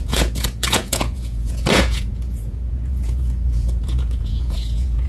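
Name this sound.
playing cards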